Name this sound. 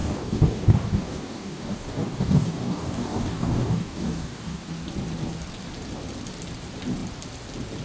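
thunderstorm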